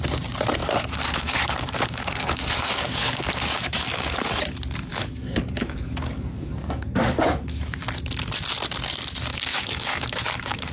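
Plastic wrapping crinkling and tearing in bursts as a sealed trading-card box or pack is unwrapped, with a single knock a little past halfway.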